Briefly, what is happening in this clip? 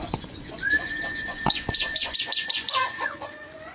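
Caged songbirds, a bar-winged prinia and a long-tailed shrike, singing.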